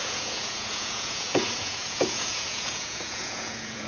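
Raw chicken wings sizzling as they are laid into the hot air-fryer basket of a Ninja Foodi Max grill, searing on contact: a steady hiss with a couple of soft taps as pieces go in, easing slightly near the end.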